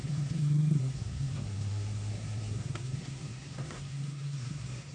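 Chopped garlic and onion sizzling softly in oil in a stainless-steel pot, with a few light scrapes of a wooden spatula, over a steady low rumble. The sound cuts out abruptly near the end.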